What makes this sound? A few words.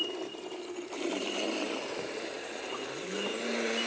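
RC boat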